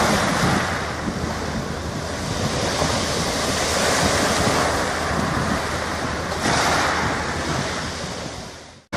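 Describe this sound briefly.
Wind buffeting the microphone over the wash of small waves at the shore, a steady noisy rumble.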